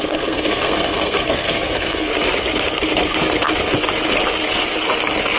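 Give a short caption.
Mountain bike riding down a dirt and rock singletrack: steady tyre noise on dirt and loose stones with frequent sharp rattles and knocks from the bike.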